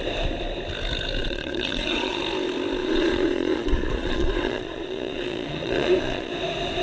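Motocross bike's engine revving up and down as it is ridden hard on a dirt track, heard from a helmet camera.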